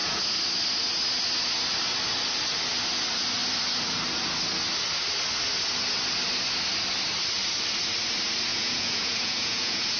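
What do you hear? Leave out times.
Particle board production-line machinery running: loud, steady mechanical noise from motors and roller conveyors, with a high steady hiss and a low hum that shifts in note several times.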